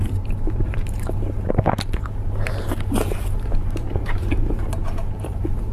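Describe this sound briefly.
Close-miked eating: irregular crisp bites and crunches into a chocolate-coated dessert square, with chewing and the crackle of its paper wrapper being peeled back. A steady low hum sits underneath.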